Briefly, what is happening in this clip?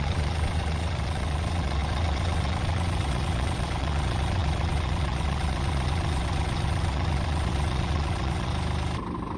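The 13-litre inline-six diesel of a Scania P 450 Euro 6 truck idling steadily, heard at the open engine bay.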